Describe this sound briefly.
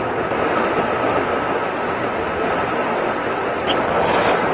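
A steady rushing background noise with a faint constant whine runs throughout. Over it come a few light clicks and smacks from fingers mixing rice on a plate and from eating.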